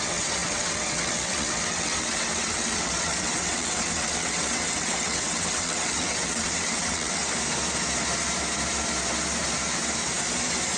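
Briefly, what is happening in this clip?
A small electric motor runs steadily, turning a 3D-printed filament spool winder that rewinds filament onto a Bambu Lab spool.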